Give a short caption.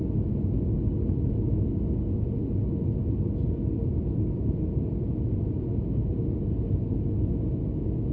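Steady low rumble of a Boeing 737-800's CFM56-7B jet engines and the airflow over the airframe, heard inside the passenger cabin during the final approach to landing.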